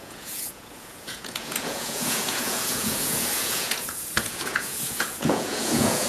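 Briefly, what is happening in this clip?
Cardboard packaging being handled: a large printed cardboard sheet lifted, slid and set down.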